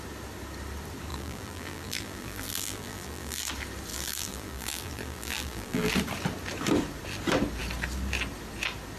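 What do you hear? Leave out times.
Close-up eating sounds: chewing and crunching on steamed fish and fresh herbs.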